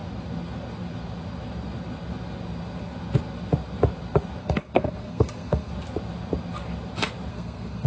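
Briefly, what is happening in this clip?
A steady low background hum.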